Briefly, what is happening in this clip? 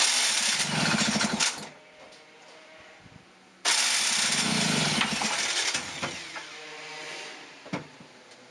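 Peugeot TKR scooter two-stroke single-cylinder engine, with a 70cc Top Performance cylinder kit, being started on its first start.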